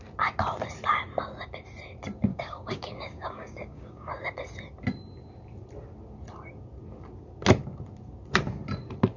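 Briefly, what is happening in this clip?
Close whispering, broken by soft crackles and squishes of thick beaded slime being handled.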